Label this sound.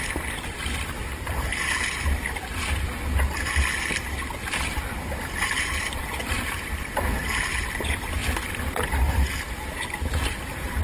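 kayak paddle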